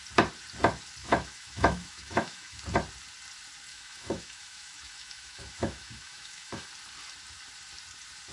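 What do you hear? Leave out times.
Kitchen knife slicing a carrot on a plastic cutting board.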